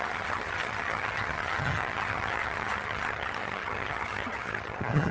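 Audience applauding steadily, with a short low bump about one and a half seconds in and another near the end.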